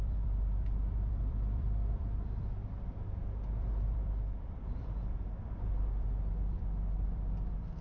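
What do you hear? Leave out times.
MAN truck's diesel engine running while driving, a steady low drone over road noise, its pitch shifting a few times as engine speed changes.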